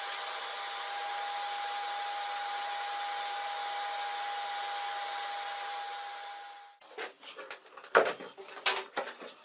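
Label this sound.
jigsaw, vacuum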